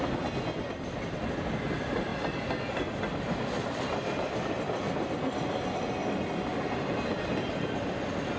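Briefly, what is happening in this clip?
Norfolk Southern Triple Crown RoadRailer train rolling past at close range.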